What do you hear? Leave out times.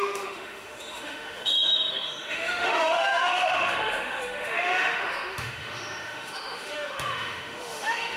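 Volleyball players and spectators calling and shouting in a large gymnasium during a rally, with several sharp smacks of the ball being hit and landing on the hardwood court.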